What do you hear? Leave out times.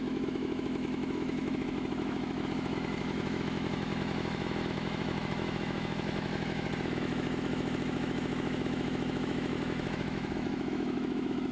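Honda NSR50's 49 cc two-stroke single-cylinder engine idling steadily, with an even, rapid pulsing that holds at the same speed.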